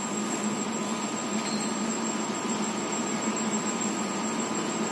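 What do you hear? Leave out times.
Vertical turret lathe running steadily as its cutting tool turns a large forged steel ring: a continuous machine noise with a steady high whine.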